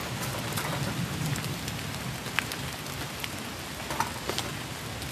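Small wood fire burning in a compact box stove: a steady hiss with scattered sharp crackles and pops.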